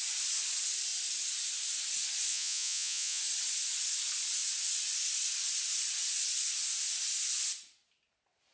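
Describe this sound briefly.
Compressed-air gravity-feed spray gun hissing steadily as it sprays paint.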